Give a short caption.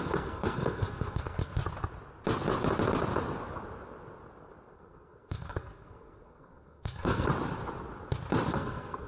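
Cube Fireworks Galaxy Defender 30-shot barrage cake firing.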